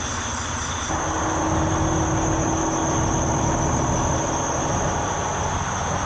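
Freightliner Cascadia semi truck's diesel engine idling steadily, heard up close at the front grille, with a steady high whine over the rumble. The idle gets a little louder about half a second in, when a second steady hum joins.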